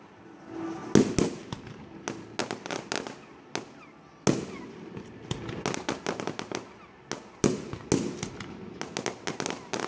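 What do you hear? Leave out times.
Fireworks display: a rapid run of sharp bangs and crackling bursts.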